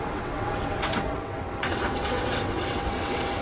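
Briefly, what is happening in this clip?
Stick (arc) welding on a sheet-metal lid.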